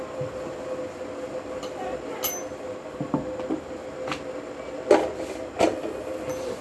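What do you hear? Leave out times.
Wooden rolling pin rolling chapati dough on a rolling board, with irregular knocks and clinks as it is pressed and set down.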